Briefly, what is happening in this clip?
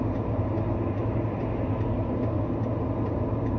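A large truck's engine idling steadily.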